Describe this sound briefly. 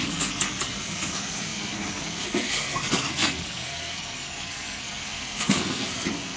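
Beetroot peeling machine running: a steady mechanical hiss with a few short knocks.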